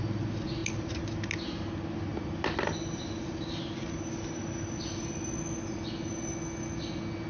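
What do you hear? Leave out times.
Steady low hum and rumble of room noise.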